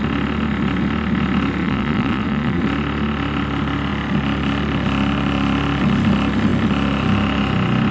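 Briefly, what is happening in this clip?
3D printer with a moving bed.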